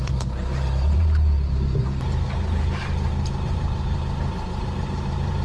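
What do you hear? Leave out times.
Car engine idling steadily close to the front tyre, its hum shifting at several cuts.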